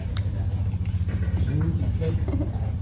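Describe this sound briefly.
An insect trilling steadily in a high, evenly pulsing tone, over a faint low hum.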